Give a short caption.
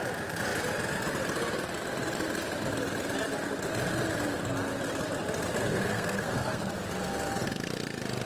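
Several motorcycle engines running steadily in a well-of-death drum, under a crowd's voices.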